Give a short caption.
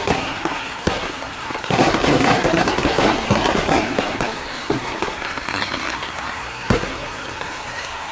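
Fireworks going off: an irregular run of sharp bangs over dense crackling pops.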